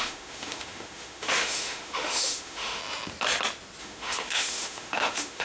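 Five or six sharp knocks and clicks, roughly a second apart, as a canister vacuum's hose and wand are handled; no motor is running yet.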